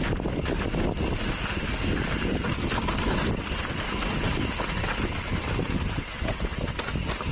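Wind buffeting the microphone of a camera on a moving mountain biker, over the rattle and crunch of the bike and its tyres on a rough trail.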